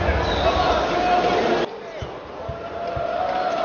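Arena crowd noise with voices, then, after a sudden drop in level, a basketball bounced three times on a hardwood court, about two bounces a second, as a free-throw shooter readies his shot.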